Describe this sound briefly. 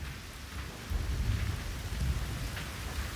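Rain falling with thunder rumbling.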